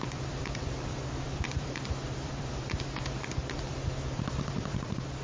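Keys of an Apple iPad keyboard being typed on with the microphone held right over them: quiet, irregular key clicks, with a quicker run of them near the end. A steady low hum runs underneath.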